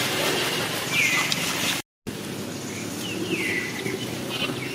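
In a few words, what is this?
animal call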